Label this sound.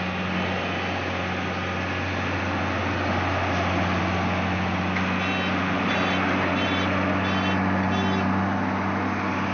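excavator engine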